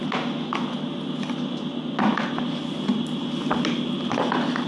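Takeaway food packaging being handled on a table: a few light clicks and taps of plastic, the loudest a little over two seconds in, over a steady low room hum.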